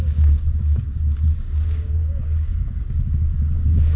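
Steady low rumble while riding a Doppelmayr six-seat detachable chairlift between towers.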